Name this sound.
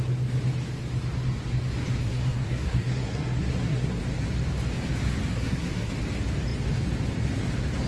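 freight train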